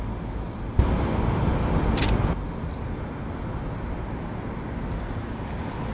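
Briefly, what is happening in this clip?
City street ambience with road traffic running steadily.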